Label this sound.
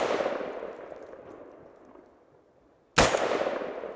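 rifle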